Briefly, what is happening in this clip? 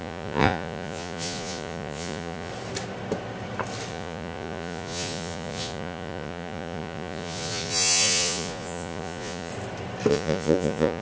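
Kitchen handling sounds over a steady low hum.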